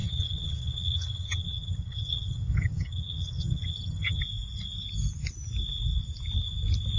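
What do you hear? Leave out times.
Outdoor ambience: an insect drones in repeated pulses of one high, steady note over a constant low rumble on the microphone.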